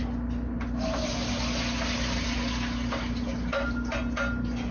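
Kitchen tap running into a stainless-steel sink as charred shallots and ginger are rinsed, shutting off after a couple of seconds. Then a few sharp, ringing clinks of cookware being handled.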